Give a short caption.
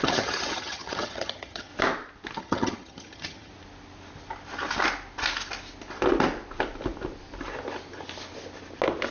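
Irregular crinkling and sharp clicks of plastic being handled.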